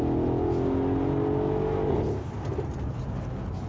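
Mercedes-AMG GLS 63's 5.5-litre biturbo V8 accelerating hard, its note rising steadily in pitch. A little over two seconds in the note breaks off suddenly, as at a gear change, and a rough, uneven rumble from the exhaust follows.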